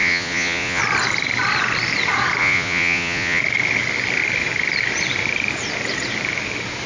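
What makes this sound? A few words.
frog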